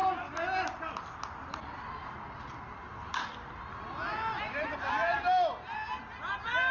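Ballplayers' voices calling from the field, with one sharp crack of a wooden bat hitting the ball about three seconds in; the shouting gets louder and busier after the hit.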